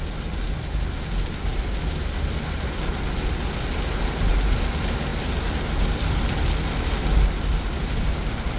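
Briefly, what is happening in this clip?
Heavy rain falling on a moving car, over a steady low rumble of tyres and engine.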